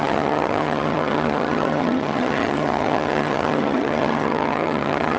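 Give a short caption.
Helicopter flying overhead with a load slung on a long cable, its rotor and engine running steadily.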